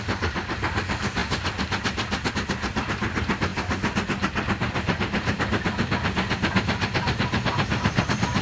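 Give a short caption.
GWR Manor class 4-6-0 steam locomotive working a passenger train.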